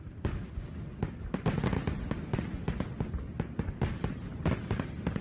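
Fireworks going off: a fast, irregular string of sharp bangs and crackles, several a second, over a low rumble.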